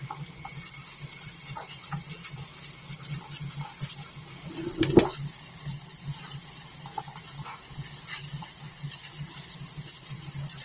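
Water at a rolling boil in a stainless-steel saucepan: faint, irregular bubbling and popping, with one louder knock about five seconds in.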